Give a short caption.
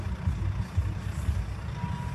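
Heavy low rumble of a Volvo FH truck's diesel engine as the lorry crawls past close by, towing a parade float.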